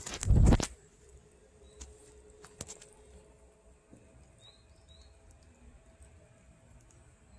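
An orange cat and a calico kitten eating wet cat food from a plastic bowl: small scattered licking and chewing clicks. A loud rustling thump comes about half a second in, and a few faint bird chirps follow later.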